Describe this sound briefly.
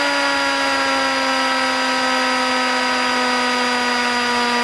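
Cessna 150's four-cylinder Continental O-200 engine and propeller running at taxi power, heard from the cockpit.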